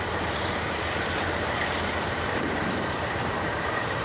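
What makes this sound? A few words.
freight train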